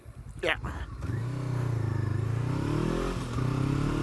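Honda CBR500R parallel-twin engine, low for about a second after a practice emergency stop, then pulling away with rising revs and a gear change about three seconds in.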